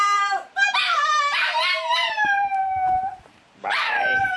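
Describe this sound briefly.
Small dog howling in three drawn-out calls, each sliding down in pitch, prompted to 'talk' back to its owner.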